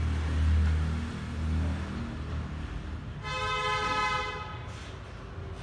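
A vehicle horn sounds once, a steady honk of just over a second, a little past halfway through. Before it there is a low rumble.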